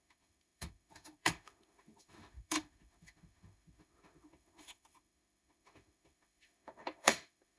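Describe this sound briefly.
Scattered small clicks and knocks of fingers working the plastic retention tabs of a desktop computer's RAM slots and handling the memory modules.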